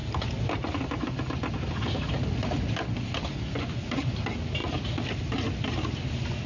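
Food-market ambience: a steady low engine-like hum under irregular sharp clinks and knocks, as of utensils and cookware.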